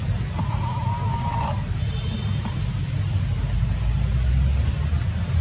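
A steady low rumble, like a motor running. About half a second in, a brief wavering high-pitched cry lasts a little over a second.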